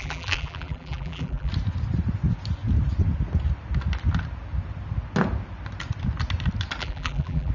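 Plastic and cardboard packaging being handled: irregular clicks and crinkles from a clear plastic tray and a cardboard box, over a steady low rumble.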